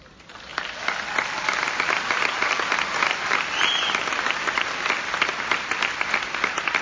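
Large audience applauding, building from quiet about half a second in to sustained dense clapping.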